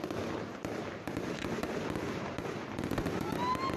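Aerial fireworks display: a rapid string of bangs and crackles from shells bursting overhead. Several high whistling tones start near the end.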